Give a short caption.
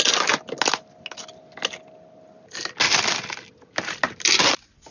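Rustling and crinkling of ingredient packets and scoops as smoothie ingredients are added to a blender cup, in several short bursts.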